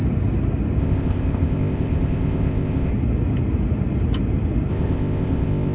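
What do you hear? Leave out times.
Steady in-flight cabin noise of an Airbus A321 airliner: a constant rumble and rush of engines and airflow.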